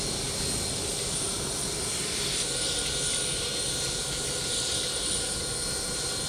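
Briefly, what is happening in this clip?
Steady low rumble of jet aircraft engines.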